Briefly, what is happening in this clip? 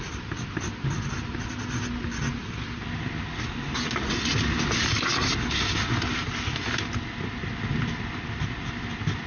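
Pen writing on paper in a workbook, a run of short scratching strokes.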